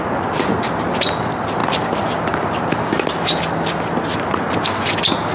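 Tennis rally on an outdoor hard court: a serve and then racket hits and ball bounces as a string of sharp knocks, the loudest about three seconds in, with footsteps and brief sneaker squeaks on the court surface.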